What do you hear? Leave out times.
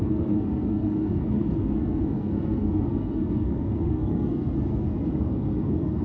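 Boeing 737-9 Max's CFM LEAP-1B engines heard from inside the cabin, a steady drone with a constant low hum that neither spools up nor down.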